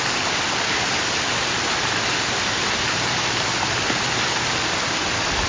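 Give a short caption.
Steady, even rush of water, as from the small rock waterfall feeding the pond.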